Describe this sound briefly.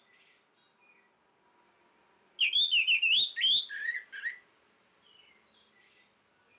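Orange-headed thrush singing.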